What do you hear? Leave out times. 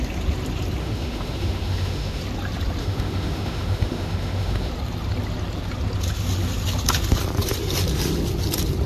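Shallow creek water trickling over rocks.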